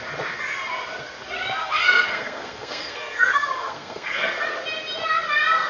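Children's high voices calling out and shouting to one another, loudest about one and a half, three and four and a half seconds in, with no words made out.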